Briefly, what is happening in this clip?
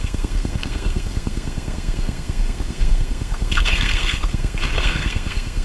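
Hooked carp thrashing at the surface beside a boat, splashing and sloshing water against the hull.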